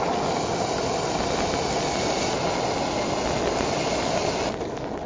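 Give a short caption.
Steady rushing hiss of a canister gas camping stove burning under a pot.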